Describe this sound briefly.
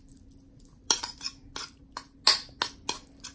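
Metal spoon clinking and scraping against a bowl while stirring chopped roasted peppers and capers with olive oil into a relish.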